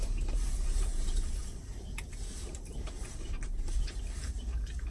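Light handling of takeout food packaging, with a few small clicks about two, three and a half and four seconds in, over a low steady hum.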